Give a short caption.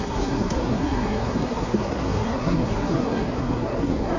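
Electric commuter train running, heard from on board: a steady rumble of wheels on the rails.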